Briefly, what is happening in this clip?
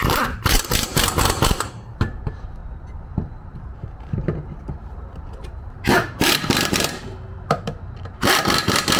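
Pneumatic impact wrench running lug nuts onto an ATV wheel hub.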